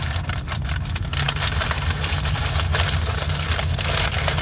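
Paper sandwich wrapping crinkling and rustling as it is handled and unwrapped, in many irregular crackles, over a steady low hum.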